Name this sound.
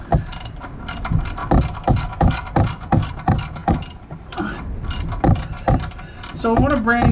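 ratchet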